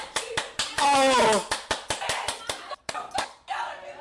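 A person clapping hands rapidly, about four or five claps a second, and letting out a loud yell that falls in pitch about a second in, then more claps and shorter shouts.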